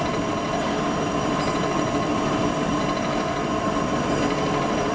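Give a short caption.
Pin grinding machine running steadily.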